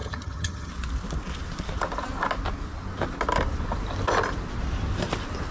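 Sharp metallic clinks and taps, about half a dozen spread over a few seconds with the loudest about three and a half seconds in, from hand work with tools on a concrete block wall set around steel rebar.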